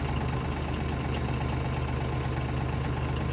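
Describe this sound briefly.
Farmtrac 60 tractor's diesel engine running steadily.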